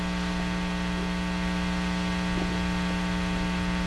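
Steady electrical mains hum in the recording: a faint, unchanging hum made of many evenly spaced stacked tones.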